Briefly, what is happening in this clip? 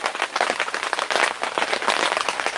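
Rain falling.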